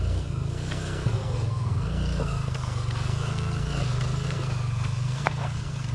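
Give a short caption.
Toyota Land Cruiser engine working hard, its pitch rising and falling as it is revved, with a few sharp knocks and scrapes.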